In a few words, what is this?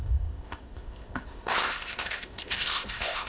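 dog chewing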